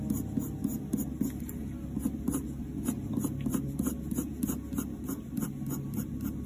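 Faber-Castell Polychromos coloured pencil drawing on hot-pressed watercolour paper in short, quick strokes. Its scratchy ticks come about three or four times a second as fine hair lines are put in.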